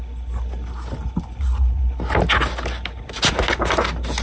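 Paper rustling from a hardcover picture book being opened and its pages turned by hand: a few short bursts of page noise starting about halfway through.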